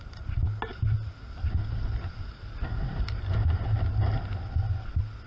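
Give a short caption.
Category 1 hurricane wind buffeting the microphone.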